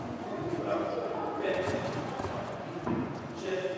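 Indistinct background voices with light, irregular thuds and footfalls.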